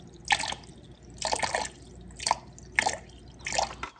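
Water dripping: about six separate drops with a plopping ring, irregularly spaced, cutting off suddenly about four seconds in.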